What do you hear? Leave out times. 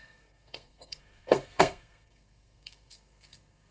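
Small handling clicks and knocks from a paint jar and spray gun being picked up and fitted together on a workbench.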